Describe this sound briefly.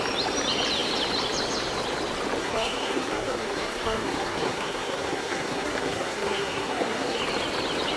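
Nature-sounds background track.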